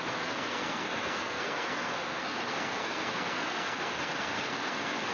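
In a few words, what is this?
rain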